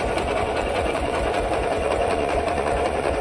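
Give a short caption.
Kubota RT140 walking tractor's single-cylinder diesel engine chugging steadily under load while it pulls a plough tine through dry soil.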